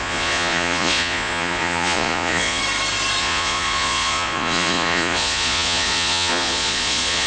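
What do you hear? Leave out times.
Sawmill machinery running: a steady mechanical noise with hiss and a few light knocks.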